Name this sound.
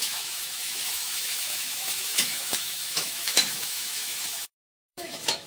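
frying onions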